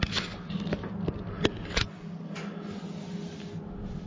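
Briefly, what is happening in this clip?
Handling noise while working on an outboard lower unit: scattered knocks, clicks and light scrapes.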